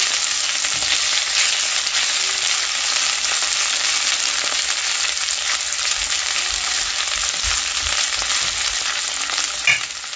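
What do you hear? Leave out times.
Sliced red onions sizzling in hot olive oil in an enameled cast-iron Dutch oven, stirred now and then with a silicone spatula.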